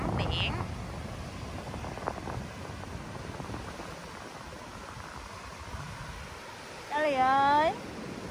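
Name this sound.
wind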